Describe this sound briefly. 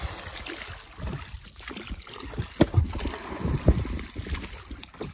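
Wooden rowboat being rowed: a wooden oar splashes through the water, and the boat knocks sharply a few times, over wind noise on the microphone.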